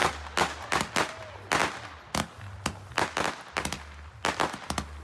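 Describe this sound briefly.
Fireworks.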